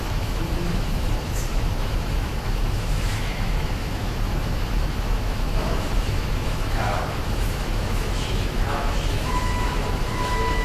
Recording of the HVAC inside a university office
Davidson County, Tennessee, United States